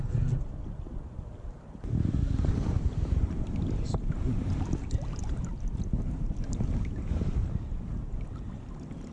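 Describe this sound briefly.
Wind buffeting a small camera microphone.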